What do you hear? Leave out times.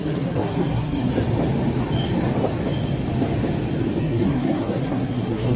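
Express train's passenger coaches passing close by at speed, their wheels running loudly and steadily on the rails.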